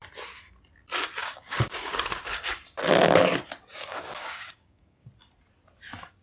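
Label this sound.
cardboard box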